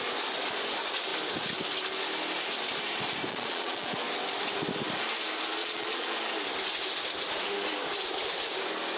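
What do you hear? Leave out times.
In-cabin sound of a 1983 Audi Quattro Group B rally car at speed on gravel: its turbocharged five-cylinder engine rising and falling in pitch through the gears, over a constant hiss of tyres and gravel.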